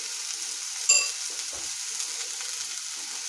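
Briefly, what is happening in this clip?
Pineapple chunks and sugar sizzling steadily in a hot non-stick frying pan as the sugar starts to caramelise.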